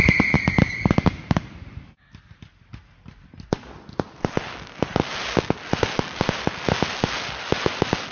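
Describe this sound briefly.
New Year's fireworks and firecrackers.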